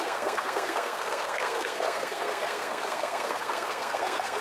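Steady running water, with hands being washed in it.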